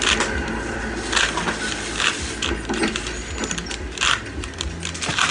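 Small plastic puzzle cube being turned by hand: irregular sharp clicks and clacks as its layers are twisted, with a few louder snaps.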